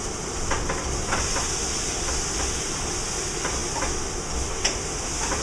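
Bell peppers sizzling steadily in a frying pan, with a few light, irregular clicks of a utensil against the pan as they are stirred.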